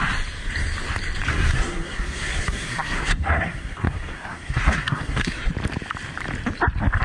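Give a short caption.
Water splashing and churning against a surfer's action camera as he paddles through whitewater.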